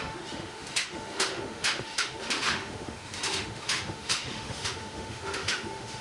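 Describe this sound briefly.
Steel chaff cutter blades clinking and clanking against a steel-bar rack and against each other as they are lifted off one by one, in a quick, irregular run of sharp metallic knocks.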